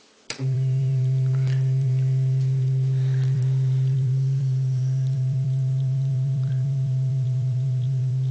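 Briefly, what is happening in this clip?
Low, steady sine-wave test tone from a function generator, played through a Class B transistor amplifier with negative feedback and a small MTX loudspeaker.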